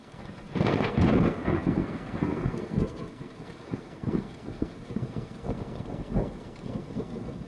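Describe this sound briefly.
Thunderstorm.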